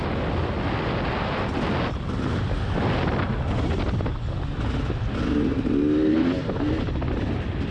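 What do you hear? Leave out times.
A small engine revving up and down as the throttle is worked over rough ground, under heavy wind noise on the microphone.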